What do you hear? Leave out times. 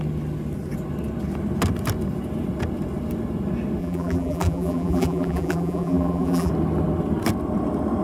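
Boeing 737 jet engines heard from inside the passenger cabin while taxiing: a steady hum and rumble at taxi power.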